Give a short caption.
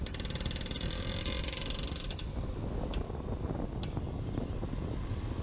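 Motor scooter engine running while riding, under heavy wind rush on the microphone.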